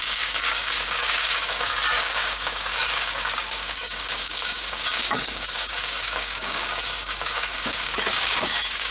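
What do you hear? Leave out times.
Thin bánh xèo rice-flour crepe sizzling and crackling in hot oil in a nonstick wok as it browns and crisps, with a few light spatula touches against the pan.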